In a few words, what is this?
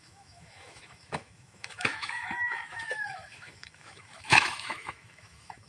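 rooster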